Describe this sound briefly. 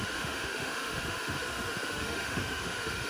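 Cooling fans of a Dell Compellent SCV2020 storage array running steadily: a constant rush of air with faint steady tones over an uneven low rumble.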